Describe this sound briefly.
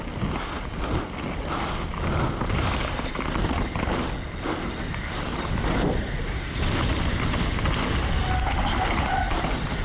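Wind rushing over a body-mounted action camera's microphone as a Rose Soul Fire freeride mountain bike descends a rooty dirt trail, with the tyres rolling and the frame and chain rattling over small bumps. The noise is steady, with many small knocks along the way.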